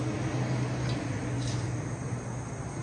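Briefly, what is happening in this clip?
Handling sounds of a new fuel filter being fitted into a Honda GX35 brush cutter's fuel tank.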